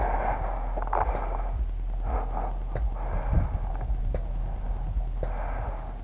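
A paintball player's breathing close to a head-mounted camera: noisy breaths in and out, one every second or two, with a few sharp clicks between them.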